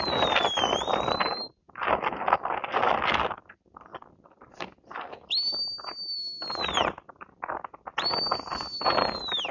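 Three shepherd's whistle commands to a working sheepdog: a first note that dips and rises again, then two longer held notes that each fall away at the end. A loud, gusty rushing noise comes and goes under and between them.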